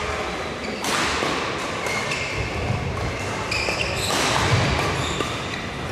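Badminton doubles rally in a sports hall: a few sharp racket hits on the shuttlecock, about a second in and a little past four seconds, with shoes squeaking on the court floor in between.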